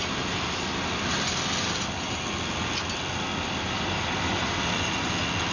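John Deere tractor running steadily while it drives a John Deere C440R baler-wrapper combination, with the baler's machinery working.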